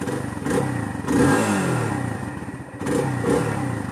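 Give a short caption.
Motorcycle engine revved several times in quick succession, each rev rising and falling in pitch.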